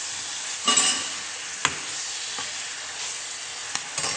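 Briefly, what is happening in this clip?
Pork and green chilies sizzling in hot oil in a wok, with a metal ladle scraping and knocking against the pan every so often as it is stirred.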